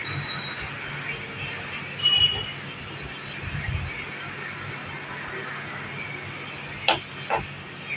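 Hot air rework gun blowing a steady hiss of hot air onto a laptop motherboard component to melt its solder, with a low hum underneath. A few light metallic ticks of the tweezers come near the end.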